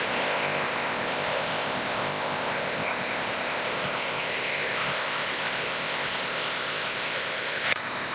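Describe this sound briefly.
Shallow, fast river rushing over rocks in small rapids.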